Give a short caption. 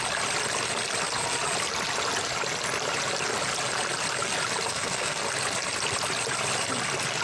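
Steady running water, trickling and splashing without a break.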